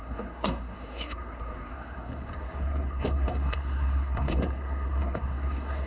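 Light metallic clicks and ticks of a 10 mm socket wrench and a loosening car battery terminal clamp, with one sharp click about a second in and scattered smaller clicks after, over a low rumble that swells after a few seconds.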